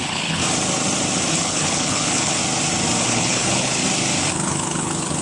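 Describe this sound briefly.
Small petrol-engined portable water pump.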